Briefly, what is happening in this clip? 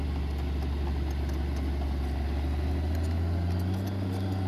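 Heavy diesel engine of earthmoving machinery running steadily.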